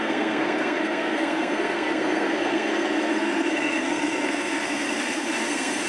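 A heavy engine running steadily: an even drone with a faint high whine that rises slightly about halfway through.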